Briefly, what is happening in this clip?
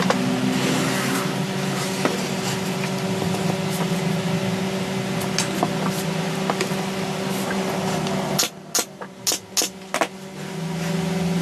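Nail gun firing two quick series of about six sharp shots.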